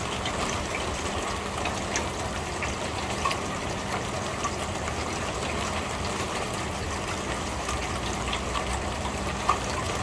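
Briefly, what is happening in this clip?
Steady rain on a corrugated roof, heard from underneath: an even hiss peppered with drips and ticks, with a few louder single taps.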